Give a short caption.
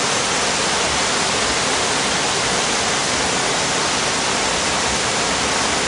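Waterfall tumbling over rock ledges: a steady, unbroken rush of falling water.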